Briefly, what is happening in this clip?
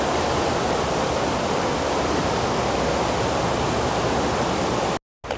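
Knik River, a wide, fast-flowing glacial river, rushing in a loud steady roar of water.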